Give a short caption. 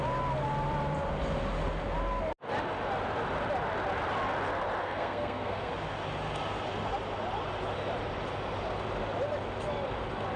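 City street traffic noise from cars on a busy road.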